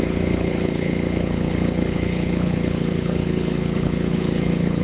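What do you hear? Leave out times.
Engine of a homemade dune buggy, built up to 67 hp, idling steadily.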